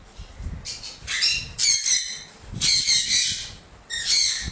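Sun conures screeching: a run of harsh, high-pitched squawks, several in a row of about half a second each.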